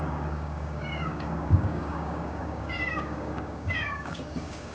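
A domestic cat meowing four times, faint and off-camera: short calls that slide down in pitch.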